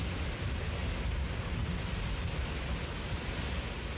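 Heavy rain pouring down in strong gusty wind: a steady hiss of rain over a low, gusting rumble.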